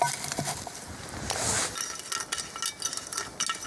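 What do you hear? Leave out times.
Steel camping mug clinking and knocking a few times.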